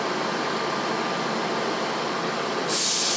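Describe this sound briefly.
Class 158 diesel multiple unit standing at the platform, its diesel engines idling with a steady hum.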